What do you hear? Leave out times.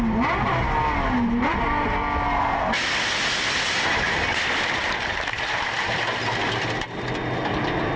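A race car's engine heard from inside the cockpit, accelerating hard and climbing in pitch.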